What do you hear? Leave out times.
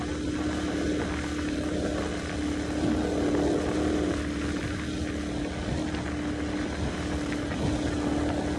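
Outboard motor running steadily at speed, pushing a bass boat across open water: a steady engine drone over the rush of water and wind.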